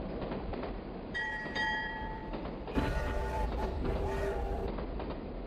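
Toy steam train sounds: a steady chugging run with two short whistle blasts about a second in, then a longer wavering whistle-like sound lasting about two seconds.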